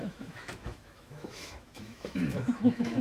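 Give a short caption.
A performer's wordless vocal sounds through a microphone.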